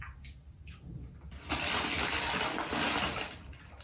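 A takeaway bag being crumpled and squashed flat, a crackling rustle lasting about two seconds that starts a little under one and a half seconds in.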